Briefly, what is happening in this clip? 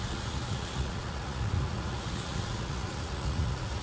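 Road noise inside a moving car in the rain: a steady low rumble from the engine and tyres on wet pavement, with a hiss of water spray.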